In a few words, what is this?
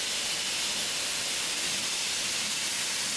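steam locomotive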